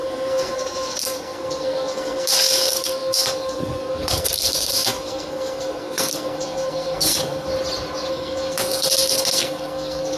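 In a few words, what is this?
metalwork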